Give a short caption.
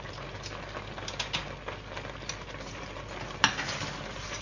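Fried chicken wings being turned in sauce in a nonstick frying pan with a spatula: a steady sizzle under repeated scrapes and clicks of the spatula against the pan.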